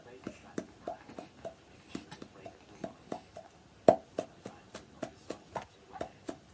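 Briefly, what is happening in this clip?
Finger-in-cheek mouth pops.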